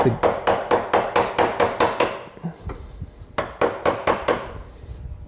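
Light, rapid mallet taps on a 3/4-inch flat chisel cutting a chamfer into a hardwood spoon blank, about five taps a second. Two runs of taps with a pause of a second or so between them.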